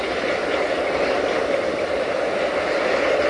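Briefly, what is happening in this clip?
Freight train of tank wagons pulling away over the station tracks: a steady rolling noise of wheels on rail, with the 060-DA (LDE2100) diesel-electric locomotive working at its head.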